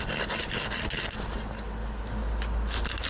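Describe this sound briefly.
Hand saw cutting through dead wood in three bouts of quick back-and-forth strokes, each stroke rasping with a ringing edge.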